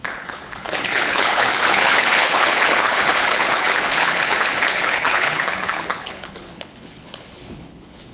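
Audience applauding: the clapping starts about a second in, holds steady for several seconds, then dies away to a few scattered claps.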